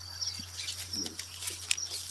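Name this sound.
bird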